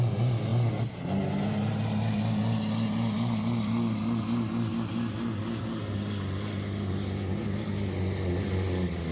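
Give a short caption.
Semi truck's diesel engine at full throttle, pulling a weight-transfer sled down a dirt track.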